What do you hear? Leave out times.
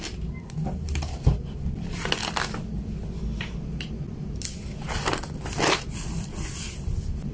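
Paper pages of a spiral-bound grid notebook being turned and smoothed flat by hand.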